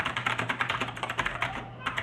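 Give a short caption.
Continuous typing on an AULA Wings of Liberty mechanical keyboard with blue switches.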